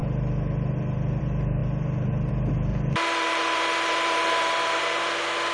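Heavy military vehicle engine running: first a steady low rumble heard inside the vehicle's cabin. About three seconds in it changes abruptly to a missile launcher truck's engine and machinery running with a steady whine as it raises its missile canister upright.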